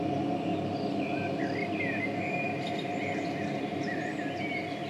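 Small birds chirping with many short calls that glide up and down, over a steady low drone.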